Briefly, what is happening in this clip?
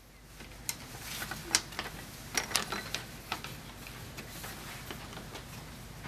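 A rubber drive belt being worked by hand over the pulleys of an engine's accessory drive and a hydraulic pump's electromagnetic clutch pulley.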